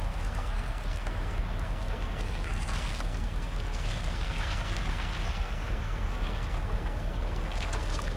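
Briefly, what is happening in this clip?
Double-bladed kayak paddle splashing and dripping as it dips in and out on alternate sides, with water trickling along the hull of an Itiwit X500 inflatable kayak. A steady low rumble runs underneath.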